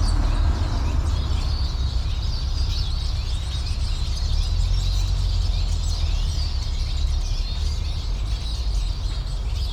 Am Sandhaus, Berlin-Buch, Deutschland - flock of birds
a flock of birds, most probably Eurasian siskin (Erlenzeisig, Spinus spinus), distant traffic noise from the nearby Autobahn
(Sony PCM D50, DPA4060)
Berlin, Germany, 30 March 2019